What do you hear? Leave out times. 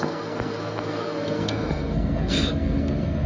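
Sharp metallic clinks of hand tools knocking against a steel truck axle hub.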